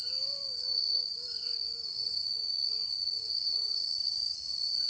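Night insect chorus in tropical forest: a steady, unbroken high-pitched trill.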